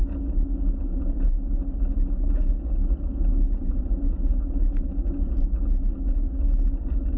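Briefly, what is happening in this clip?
Wind buffeting and road noise on a handlebar-mounted camera moving along a paved path: a loud, steady rumble with a low hum, scattered with small clicks and rattles.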